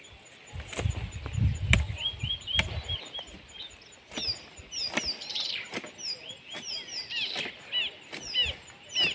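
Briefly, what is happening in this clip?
Birds calling in scrubland: a steady run of quick, repeated chirps.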